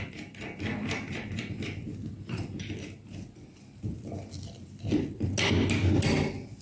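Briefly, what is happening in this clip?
Metal stretcher plates, flange and bolts of a rubber expansion joint being handled and fitted by hand on a tabletop: scattered light clinks and rustling, with about six louder knocks as the metal parts are bumped together or set down on the table.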